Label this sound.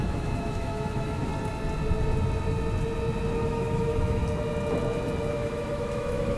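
rain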